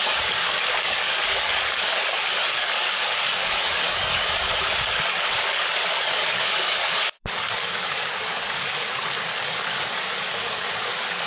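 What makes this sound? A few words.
stream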